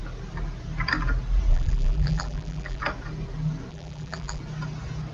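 A few faint computer mouse and keyboard clicks, spaced about a second apart, over a low steady hum.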